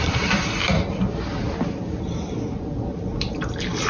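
A single light knock about half a second in, like china or the tray being handled, then a faint trickle of hot milk being poured from a small pot into a porcelain cup near the end.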